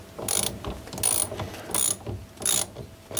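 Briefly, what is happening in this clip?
Ratchet wrench with a 10 mm socket loosening the air-side nut at the foot of a mountain bike fork's lower leg.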